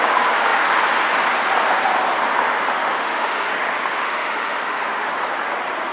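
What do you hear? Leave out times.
Road traffic passing.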